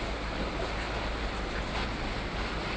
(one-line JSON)
{"title": "璜港漁港, 萬壽里 Jinshan District - At the quayside", "date": "2012-07-11 08:16:00", "description": "At the quayside, sound of the waves\nZoom H4n+Rode NT4(soundmap 20120711-28 )", "latitude": "25.23", "longitude": "121.65", "altitude": "7", "timezone": "Asia/Taipei"}